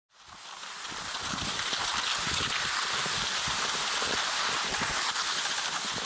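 Wind buffeting the camera's microphone over a steady rushing hiss while skiing across snow in blowing conditions. It begins abruptly just under half a second in.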